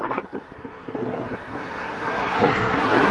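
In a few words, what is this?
wind noise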